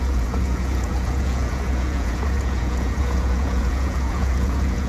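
Supercharged Kawasaki Ultra 310X jet ski engine running at no-wake speed, about 4 mph: a steady low drone with water noise.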